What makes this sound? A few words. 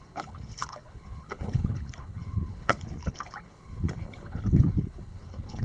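kayak paddle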